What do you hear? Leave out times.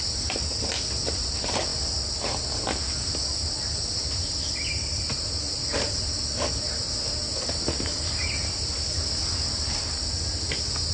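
Steady high-pitched chorus of insects, crickets or cicadas, running without a break.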